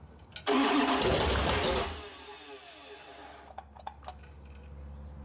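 Freshly built 512 cubic inch big block Mopar V8 on an engine run stand firing up about a second in. It revs very loudly for just over a second, then drops back to a steady, much quieter idle.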